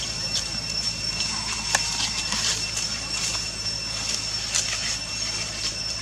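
Steady low background hum with a thin, steady high whine, broken by a few faint ticks and clicks, the clearest about one and a half seconds in.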